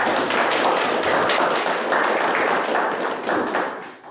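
Audience applauding: a dense patter of many hands clapping that dies away near the end.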